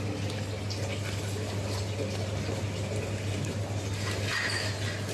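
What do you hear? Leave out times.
A hand squishing and mixing a thick yogurt-and-gram-flour masala in a bowl.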